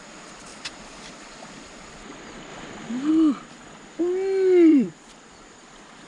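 Two short wordless vocal sounds from a woman's voice, each rising then falling in pitch like an "ooh". The second is longer and louder. A stream flows steadily in the background.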